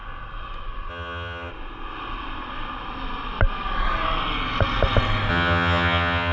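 Small single-engine propeller plane flying low overhead, its engine and propeller drone swelling as it passes, the pitch bending down. A few sharp clicks break in, the loudest about three and a half seconds in and three close together about a second later.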